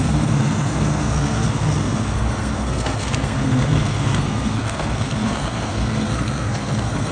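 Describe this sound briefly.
Steady hiss of a pot of curry masala cooking on the stove in an aluminium pot, with a liquid trickling, bubbling quality and no sharp knocks.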